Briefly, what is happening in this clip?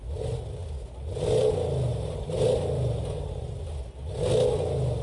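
Audi S7 Sportback's 4.0-litre twin-turbo V8 exhaust, revved repeatedly at standstill.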